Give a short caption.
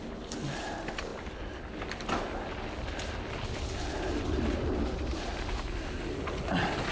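Mountain bike riding fast down a wet dirt trail: wind rumbling on the microphone, tyres on loose ground, and the bike rattling and knocking over bumps.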